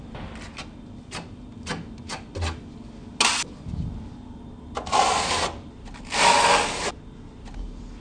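Steel trowel scraping and spreading mortar over a screed slab: several short scrapes and taps, then two longer, louder scraping strokes past the middle. A faint steady hum runs underneath.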